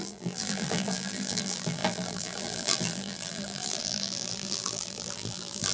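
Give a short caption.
Steel dishes clattering and water splashing as a metal basin is scrubbed and rinsed at a hand pump.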